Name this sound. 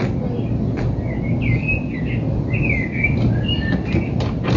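quail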